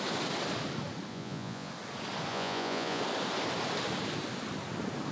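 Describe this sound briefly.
Small Mediterranean waves breaking and washing up a sandy beach.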